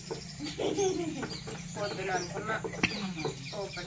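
Chickens clucking in short, repeated calls, over a steady low hum.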